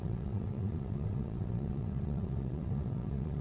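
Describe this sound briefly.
Steady cabin noise inside an Embraer ERJ-175 airliner on descent: its GE CF34-8E turbofan engines and the airflow over the fuselage make a low, even rumble with no changes.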